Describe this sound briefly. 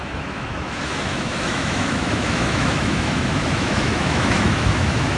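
Waist-high shore-break surf.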